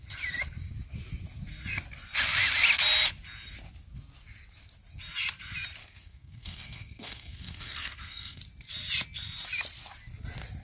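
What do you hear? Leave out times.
Hand pruning shears (secateurs) snipping plum-tree twigs, sharp clicks at irregular intervals along with the rustle of branches.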